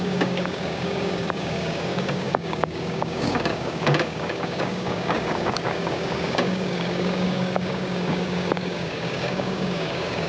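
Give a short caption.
Caterpillar 308E mini excavator's diesel engine running steadily at a constant pitch.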